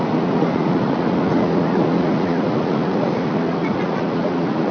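Ocean surf: a steady rushing noise of waves with no distinct single crashes.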